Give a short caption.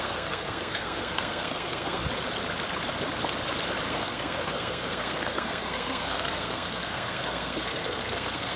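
Shallow stream running over rocks: a steady rush and gurgle of flowing water.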